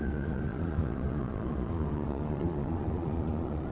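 Steady low rumble of city traffic heard from high above the streets, with a faint steady whine over it.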